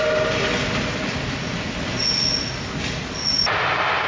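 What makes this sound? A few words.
steam locomotive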